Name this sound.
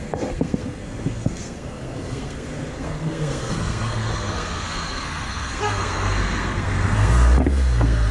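traffic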